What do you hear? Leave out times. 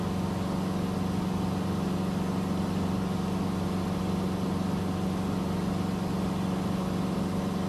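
Cessna 150's Continental O-200 four-cylinder engine and propeller droning steadily in cruise flight, heard from inside the cockpit, with a strong low hum that never changes.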